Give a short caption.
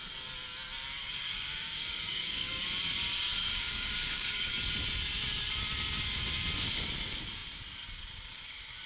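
Racing kart engine heard from onboard at speed, its pitch climbing steadily as it accelerates and falling away as it slows for the bends, several times over. Wind rushes over the microphone throughout.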